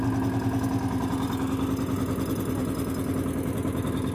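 A 13 HP power tiller's single-cylinder diesel engine running steadily while it drives a Sonalika 30x18 multicrop thresher, a fast, even low chugging under a constant hum.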